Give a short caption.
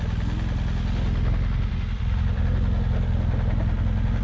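BMW adventure motorcycle's engine running steadily as the bike rolls slowly along.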